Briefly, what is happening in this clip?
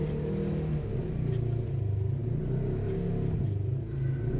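Polaris RZR side-by-side's engine running under load at low speed as it crawls over rocks.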